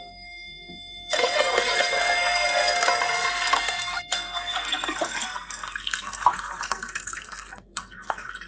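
Water poured from a flask into a clear plastic tank, splashing, with a short break about seven and a half seconds in before pouring resumes. Under it a steady tone from the microwave receiver's speaker stops about four and a half seconds in, as the rising water absorbs the microwaves and the signal drops to pretty much zero.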